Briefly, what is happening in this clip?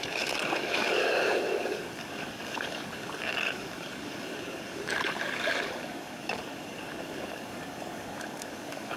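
A nylon cast net being handled as fish are picked out of it on grass: scattered rustles, slaps and sharp clicks in short bursts over a steady background hiss.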